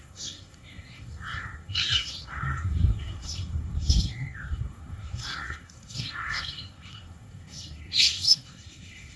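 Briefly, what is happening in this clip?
Indian ringneck and Alexandrine parakeets chirping and squeaking in short, scattered calls while beak-feeding.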